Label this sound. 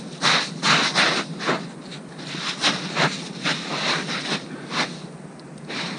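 footsteps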